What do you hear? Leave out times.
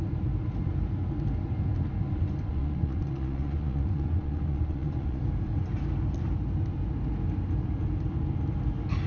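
Steady low rumble in the cabin of a Boeing 777-300ER taxiing, from its GE90 engines and rolling gear.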